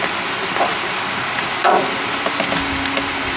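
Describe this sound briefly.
A few short, sharp knocks or taps over a quiet background.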